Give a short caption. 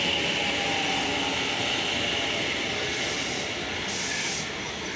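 Line Mitre CSR electric multiple-unit commuter train approaching and running past close by, its wheels rumbling on the rails.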